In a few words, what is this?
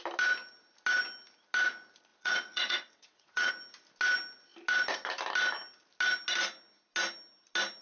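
anvil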